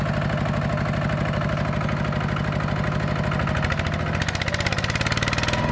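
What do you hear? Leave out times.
Single-cylinder diesel engine of a two-wheel walking tractor running steadily.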